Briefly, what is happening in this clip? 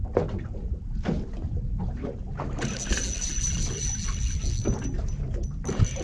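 Low wind rumble on the microphone and water noise around a small boat, with a few sharp knocks.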